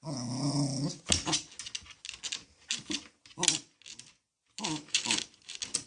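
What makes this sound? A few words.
dog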